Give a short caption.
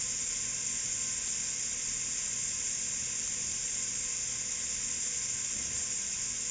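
Bacon fat and mirepoix sizzling in a stockpot on the stove, a steady even hiss as the fat renders.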